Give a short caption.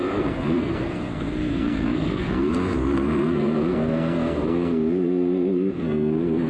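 Motocross bike engine heard from on board, revving hard and pulling back over and over as the rider works the throttle and gears around the track, its pitch rising and falling repeatedly.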